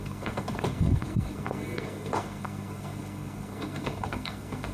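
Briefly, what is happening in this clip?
Typing on a computer keyboard: irregular runs of key clicks with a few sharper, louder strokes, over a steady low hum.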